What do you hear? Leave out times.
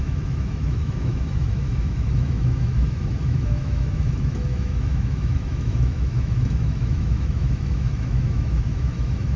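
Steady low rumble of an Airbus A320 heard from inside the cockpit, with a faint steady high tone running over it.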